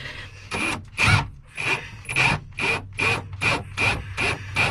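Ryobi cordless drill/driver driving a mounting screw in short, repeated bursts, about two a second, each with a brief whirring buzz.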